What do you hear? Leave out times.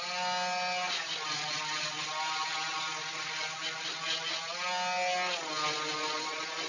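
Corded electric detail sander running on a wooden branch, with a steady, buzzing motor hum.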